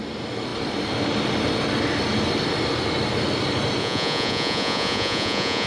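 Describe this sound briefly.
Mash (urad) dal fritters sizzling in hot oil in a frying pan.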